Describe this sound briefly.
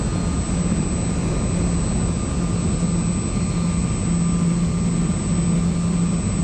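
Electric motor and propeller of a radio-controlled FPV plane in flight: a steady hum under a constant rush of wind.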